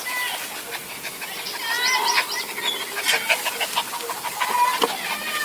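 Puppies whining and yelping in many short, high-pitched calls, some sliding upward, with scattered small clicks between them.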